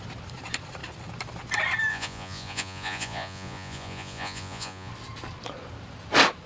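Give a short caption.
A reed valve block being rubbed flat on fine 2000-grit sandpaper over a glass plate, to true its worn rubber seat: soft rubbing with scattered light ticks and scrapes.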